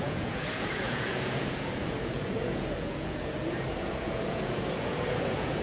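City street ambience: a steady hum of road traffic with a faint murmur of distant voices.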